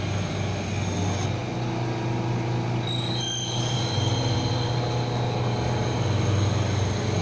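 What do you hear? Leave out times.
CNC milling machine's large face mill cutting a metal workpiece under flood coolant: a steady grinding drone with high-pitched squealing tones over a low hum from the spindle.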